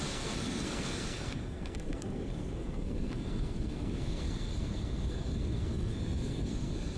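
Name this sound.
wind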